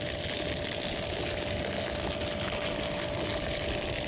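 Spinning fishing reel being cranked steadily to retrieve the line, a light mechanical whir over a steady background hiss.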